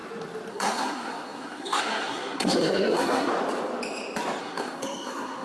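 Badminton doubles rally: rackets striking the shuttlecock about once a second, with short squeaks of players' shoes on the court floor in between.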